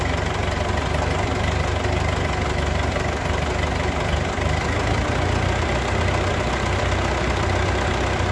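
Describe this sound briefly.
Ford 8N tractor's four-cylinder flathead engine idling steadily while its carburetor idle mixture screw is being set.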